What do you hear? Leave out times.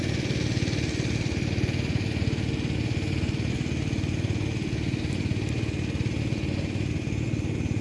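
A small engine running steadily at an even speed, a low hum that does not change in pitch.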